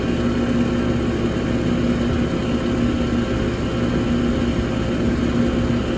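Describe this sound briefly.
2001 York 2-ton air conditioner running steadily: an even hum with a few steady tones over a constant rush of fan noise.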